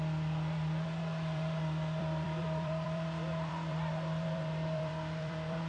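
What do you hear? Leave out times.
Side-by-side UTV engine running steadily at an even, unchanging pitch while the machine drives along.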